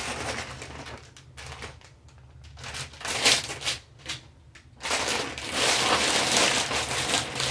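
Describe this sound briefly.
Plastic bags of Lego Technic parts being handled, opened and crinkled, with the loose plastic pieces rattling as they are tipped out onto a table, in several bouts with short pauses between them.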